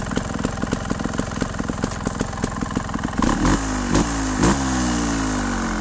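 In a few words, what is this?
motorcycle engine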